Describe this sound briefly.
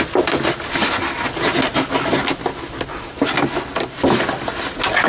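Tin snips cutting through a plastic plant pot.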